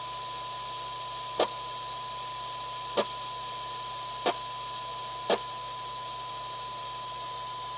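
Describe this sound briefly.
A Midland M5 FM CB radio's speaker plays a steady 1 kHz test tone from a signal generator, over receiver hiss.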